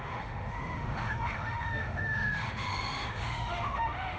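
Gamecock roosters crowing, several calls overlapping, the loudest about three seconds in.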